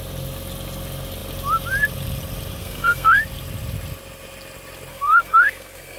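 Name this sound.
osprey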